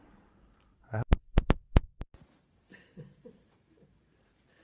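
Handling noise from a smartphone on a small tripod being touched at its microphone: a brief rustle, then five sharp, very loud knocks within about a second.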